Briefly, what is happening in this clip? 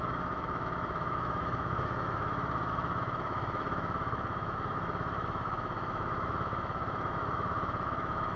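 Outrigger fishing boat's engine running steadily as the boat moves under way, with water washing along the hull.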